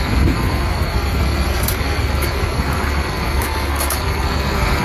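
A steady low rumble, with a few light metallic clicks about two and four seconds in as a padlock is handled on a steel locker door.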